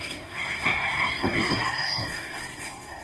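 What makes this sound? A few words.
rooster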